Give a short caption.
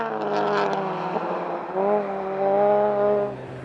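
Rally car engine revving hard on snow, its pitch climbing and dropping again and again as the car is driven and the wheels spin.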